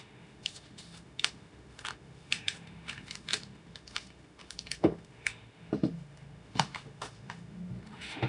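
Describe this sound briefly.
Stacks of Philippine peso banknotes being handled and squared up on a wooden table: irregular crisp crackles, flicks and taps of the paper bills.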